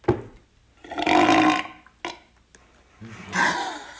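A person's loud burp, lasting most of a second, about a second in, with a sharp click just before it. A shorter burst of laughter follows near the end.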